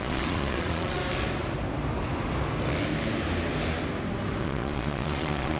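A pack of motocross dirt bikes racing around an indoor dirt track, their engines running hard and heard together as a loud, steady, echoing noise under the arena roof.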